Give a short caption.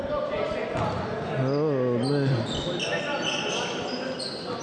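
Basketball dribbling on a hardwood gym floor, with short sneaker squeaks and echoing shouts from players in the gym.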